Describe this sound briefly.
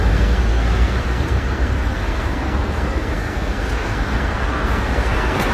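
City road traffic: a steady rumble of cars that slowly builds.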